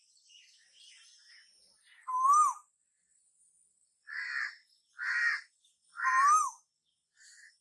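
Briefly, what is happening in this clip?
Asian koel calling.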